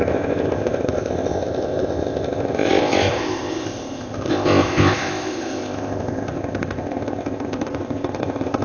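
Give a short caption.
1965 Poulan 361 two-stroke chainsaw idling steadily.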